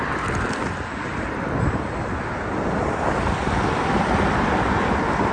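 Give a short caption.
Wind buffeting the microphone, mixed with road and tyre rumble, while riding a Dualtron Victor electric scooter along a road.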